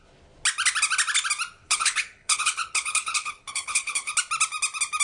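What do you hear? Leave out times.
Squeaky plush ball dog toy squeezed quickly and repeatedly by hand, giving several runs of fast, high squeaks with short pauses between them.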